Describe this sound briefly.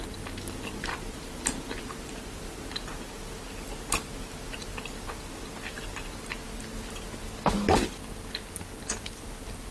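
A few faint, sharp clicks of a metal fork touching a ceramic plate and sticky sauced rice cakes.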